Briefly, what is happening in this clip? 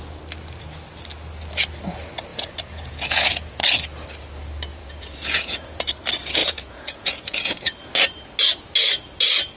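A hand tool scraping and clicking against clay patio bricks as they are pried loose from their sand bed.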